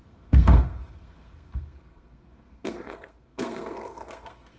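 Loud sputtering fart from behind a closed bathroom door about half a second in, falling in pitch, followed by a short faint one and then two rougher, noisier bursts in the second half.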